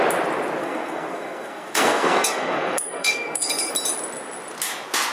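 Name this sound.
rifle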